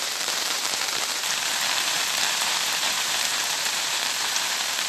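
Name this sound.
birds and rain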